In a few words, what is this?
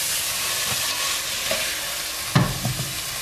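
frying meat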